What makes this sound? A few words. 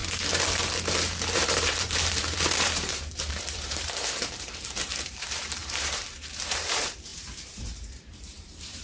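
plastic bag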